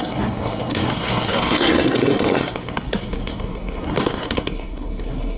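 Scale RC crawler's tyres crunching and grinding over loose stones and rock as it climbs, loudest around two seconds in. A few sharp clicks come from stones knocked loose or lugs striking rock, the sharpest a little before four seconds in.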